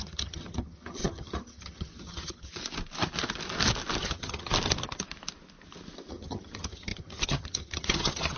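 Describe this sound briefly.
Crinkling and crumpling of an empty foil freeze-dried meal pouch and a plastic zip-top bag being handled and folded, a dense crackle of many small clicks.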